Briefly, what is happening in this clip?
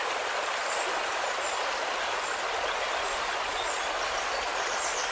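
Steady rushing of running water, like a flowing stream.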